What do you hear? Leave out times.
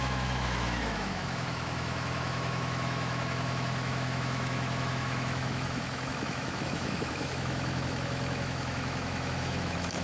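Compact tractor engine running steadily as it drives with a log in the front-loader bucket.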